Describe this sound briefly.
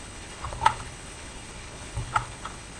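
Computer keyboard typing: faint, scattered keystrokes in short irregular runs with pauses between them, typing out a terminal command.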